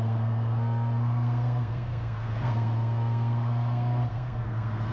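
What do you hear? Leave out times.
Race car engine heard from inside its stripped, caged cabin, held at high revs on track.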